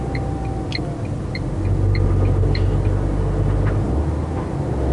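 In-cabin sound of a Tata Tigor CNG's three-cylinder engine running steadily at cruise, a low drone that drops lower about four seconds in. A light, regular ticking runs over it.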